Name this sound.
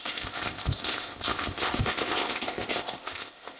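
card pack wrapper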